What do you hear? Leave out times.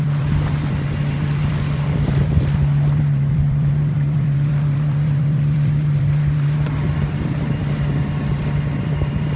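A small motorboat's engine running at a steady speed, with water splashing and rushing along the hull and wind buffeting the microphone.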